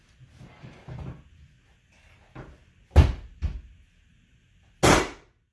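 Pneumatic flooring nailer driving nails into hardwood boards: a sharp bang about three seconds in, a smaller one just after, and a louder shot with a burst of air near the end, between faint scuffing of boards.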